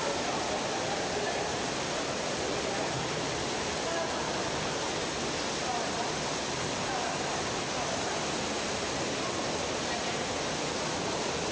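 Artificial indoor rain: a dense, constant downpour of water from a ceiling grid of valve-controlled nozzles, falling onto a grated floor. It makes a steady, even hiss like heavy rain.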